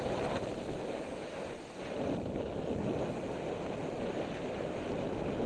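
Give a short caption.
Steady rush of wind over the microphone mixed with the hiss and scrape of skis gliding on packed, groomed snow.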